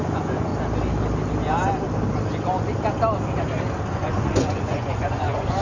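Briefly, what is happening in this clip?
An engine running steadily with a low, even hum, under scattered chatter from people nearby.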